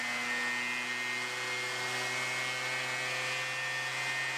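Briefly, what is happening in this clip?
Derbi Variant Revolution Start V two-stroke moped engine run at full throttle on an inertia dyno roller.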